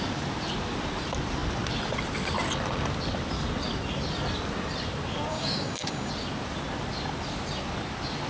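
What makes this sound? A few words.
birds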